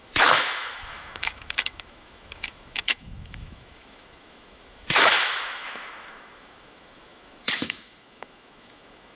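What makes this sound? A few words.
suppressed pistol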